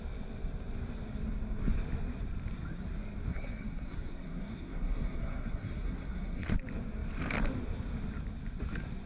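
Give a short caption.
Jet ski running at speed over choppy water: a steady engine drone mixed with rushing water.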